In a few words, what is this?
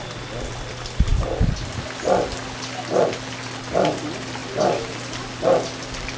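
howler monkey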